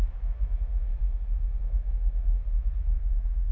Cadzand, Nederlands - Container ships
Complicate sound. While I was sleeping here at night, I wished to record the deaf sound of the uninterrupted ballet of container ships. In aim to smother the sea sound and to maximize the sound of the boats, I put the recorder inside the sleeping bag and put volume level to high. Result is a strange sound, probably not exactly the truth, but notwithstanding representative.